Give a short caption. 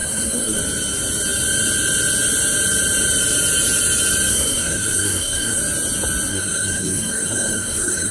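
DJI Neo mini drone hovering on aftermarket Gemfan D51 propellers: a steady whirring hum with a thin high whine held on one pitch.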